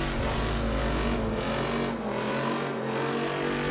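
Car engine revving hard during a burnout.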